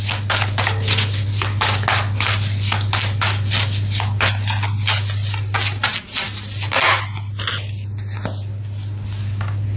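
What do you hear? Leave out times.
Tarot cards being shuffled by hand.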